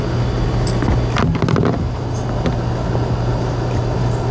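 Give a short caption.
A steady low mechanical hum.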